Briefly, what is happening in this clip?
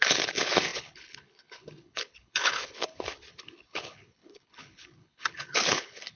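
Dry fertilizer being mixed by hand on a plastic sack: short spells of rustling and crunching, several times, with quiet gaps between.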